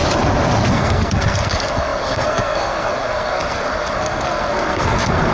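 Light, irregular clicks and knocks of a screwdriver and printed plastic parts handled against aluminium extrusion during assembly, the sharpest click about a second in, over a faint steady hum.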